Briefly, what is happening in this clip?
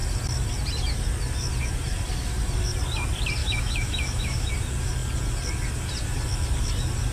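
Outdoor rural ambience: birds calling, several quick runs of short high notes and a few lower single chirps, over a steady low rumble.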